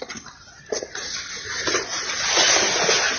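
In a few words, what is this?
rustling leaves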